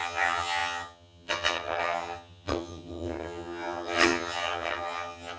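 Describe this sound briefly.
A spatula scraping and stirring milk sauce around a metal frying pan: rasping scrapes in three stretches, with a few sharp knocks against the pan.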